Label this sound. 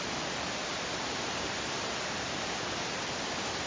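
waterfall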